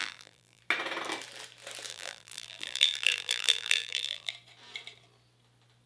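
A Funko Soda tin can being opened by hand: a sharp snap as the ring pull is lifted, then a scraping tear as the metal lid comes off, followed by several seconds of irregular metallic clinking and rattling that stops about five seconds in.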